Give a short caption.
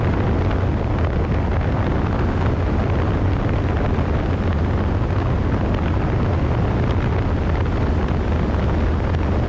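The engine of a 1970 Cessna Cardinal 177B, a four-cylinder Lycoming, running steadily at approach power, with wind noise over it.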